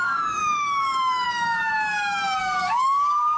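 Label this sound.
siren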